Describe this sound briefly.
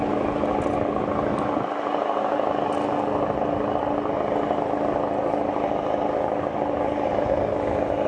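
Boat engine running steadily under way, a constant drone with a held hum.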